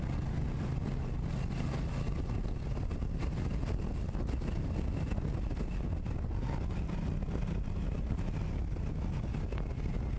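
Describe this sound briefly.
Motorcycle riding along steadily: the engine running under a heavy, unbroken wind rumble on the microphone.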